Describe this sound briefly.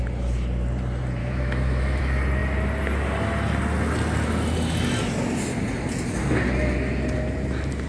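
A motor vehicle engine running steadily at low revs.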